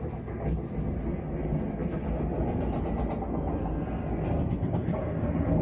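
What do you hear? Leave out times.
Recorded sound of a train under way: a steady rumble with wheels clattering on the rails.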